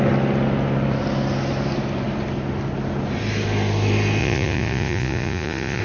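A steady low engine drone, shifting a little lower about three seconds in, over a background hiss of wind and choppy lake water.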